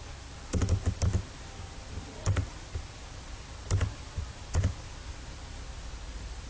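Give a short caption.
Computer mouse clicking.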